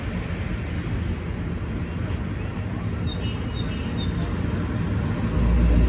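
Outdoor ambience of wind buffeting the microphone, with a few short high bird chirps in the middle. A heavier low rumble of wind comes in near the end.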